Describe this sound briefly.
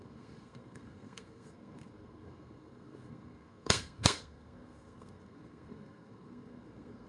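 Caseback of a vintage Omega wristwatch being pressed shut by hand: a few light metallic ticks as it is positioned.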